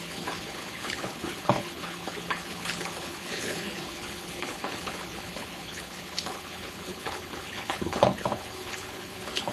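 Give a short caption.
A person eating rice by hand from a steel plate: irregular chewing and smacking mouth clicks in small clusters, over a steady faint hiss.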